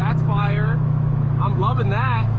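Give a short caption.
Steady low exhaust drone of a 2013 Scion FR-S's flat-four engine at highway cruise, heard from inside the cabin, with scattered light ticks and knocks.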